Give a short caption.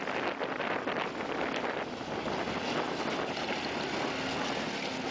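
Side-by-side UTVs driving past close on a loose rocky trail: engine drone mixed with tyres crunching over gravel, and wind buffeting the microphone.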